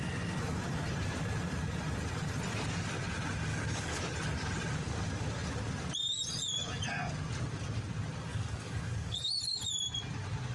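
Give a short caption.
Motorcycle engine of a tricycle (a motorcycle with a sidecar) running as it rides along, a steady low drone.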